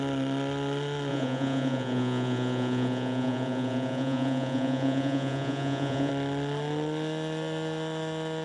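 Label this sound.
fire pump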